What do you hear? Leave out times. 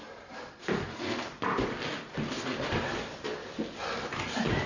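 Two people doing double burpees on a rubber-tiled floor: a steady, irregular run of thuds and slaps as hands drop onto the mat and feet jump back and land.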